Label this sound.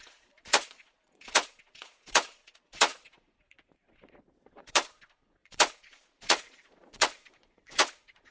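rifle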